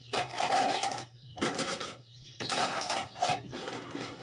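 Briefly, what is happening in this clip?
Dishes and kitchenware clinking and knocking as they are handled and moved about on a shelf: many short, irregular clatters, over a steady low hum.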